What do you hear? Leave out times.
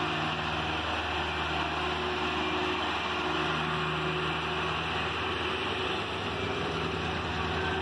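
Heavy road roller's diesel engine running steadily as the roller travels back and forth compacting freshly patched asphalt, its engine note dipping and picking up again now and then.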